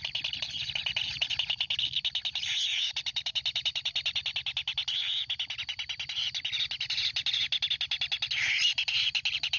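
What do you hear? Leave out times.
White-throated kingfisher nestlings in their burrow giving continuous rapid, rasping begging calls, over a low steady hum.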